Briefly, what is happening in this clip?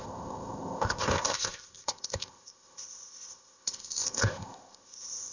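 Slime with foam beads and soft clay being handled and pressed out of a silicone mold.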